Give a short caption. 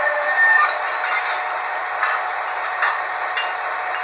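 ESU LokSound 5 sound decoder in an H0 model of the ÖBB 2050, playing the locomotive's two-stroke EMD diesel running sound through a small speaker during shunting.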